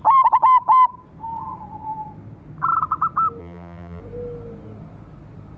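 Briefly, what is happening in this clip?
Zebra doves (perkutut), one a silver-coloured bird, cooing against each other.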